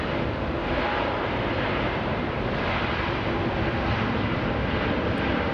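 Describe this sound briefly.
Twin GE90 turbofans of a Boeing 777-200ER at takeoff thrust during the takeoff roll: a loud, steady jet noise.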